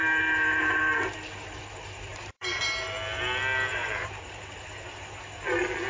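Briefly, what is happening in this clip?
Fallow deer calling.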